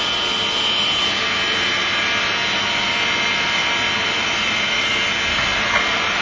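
Factory machinery running steadily, a constant even noise with a thin, steady high whine.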